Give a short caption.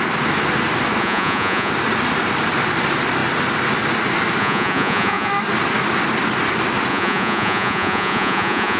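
Wirtgen W 2200 cold milling machine working under load, its diesel engine and milling drum grinding off the old asphalt surface as a loud, steady grinding noise.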